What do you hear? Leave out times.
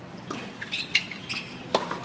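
Tennis rally on a hard court.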